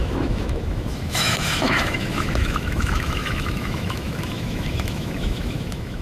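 Water being poured into a pot: a splashy pour begins about one and a half seconds in, then thins to a fading trickle.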